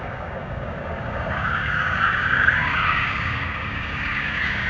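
A car's engine and tyre noise on the road, swelling about two to three seconds in and easing off, over a low rumble.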